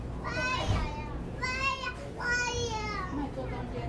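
Children's voices calling out three times in high, wavering tones, over a steady low hum of the standing train.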